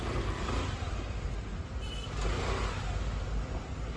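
A motor vehicle engine running with a steady low rumble.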